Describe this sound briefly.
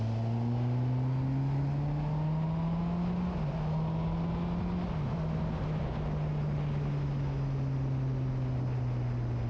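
Honda CB1000R's inline-four engine running steadily under way.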